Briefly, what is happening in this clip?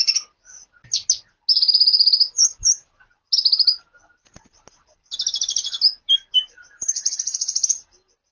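A songbird singing loud, high-pitched phrases, long trills alternating with fast runs of short notes, each phrase breaking off into a brief silence before the next.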